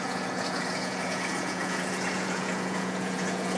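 Aquarium sump return pump humming steadily, with the rush and bubbling of the return flow in the tank water.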